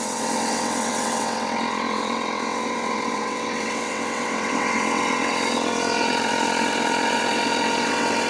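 Air compressor running steadily with a constant motor hum, supplying the compressed air used to blow seized brake caliper pistons out of their bores. It gets a little louder about halfway through.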